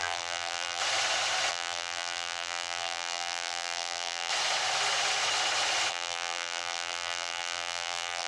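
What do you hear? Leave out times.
Large vertical band saw ripping a thin board off a squared timber: a loud, steady hissing cut through the wood.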